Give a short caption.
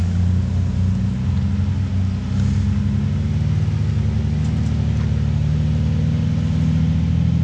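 Jeep Wrangler engine running at low revs as it crawls a steep dirt trail, steady with small rises in pitch.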